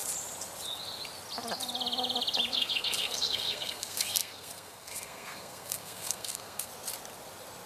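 Domestic hens foraging in dry leaf litter: scattered light scratching and rustling clicks, with a short low cluck about one and a half seconds in. A high, rapid trill, like a small wild bird's, runs briefly at the same time.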